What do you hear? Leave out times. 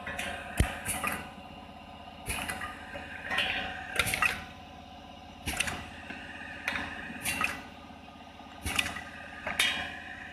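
Small automatic tube filling and sealing machine running its cycle.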